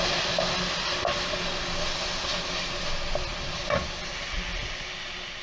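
Diced vegetables, bacon and tomato puree sizzling in a frying pan as the puree cooks through, with a wooden spoon stirring and knocking against the pan about four times, the loudest knock about four seconds in. The sizzle fades away near the end.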